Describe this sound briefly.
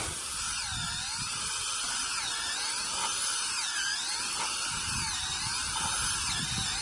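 Cordless drill turning an auger bit as it bores down into sandy clay loam, the motor whining steadily, its pitch wavering up and down with the load.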